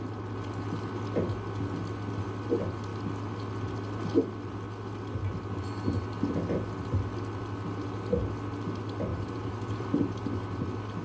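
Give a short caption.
Steady rain with irregular drips tapping on a surface close by, over a constant low hum.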